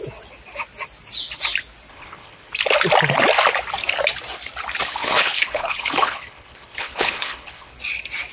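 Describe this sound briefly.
Steady high-pitched insect drone.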